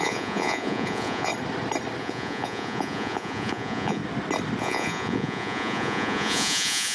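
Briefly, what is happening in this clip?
Tram running along the track with steady rumbling and a run of sharp, irregular clicks and knocks from the wheels on the rails.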